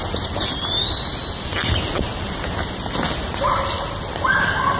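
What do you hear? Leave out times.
Footsteps on forest leaf litter and twigs, with a few sharp snaps.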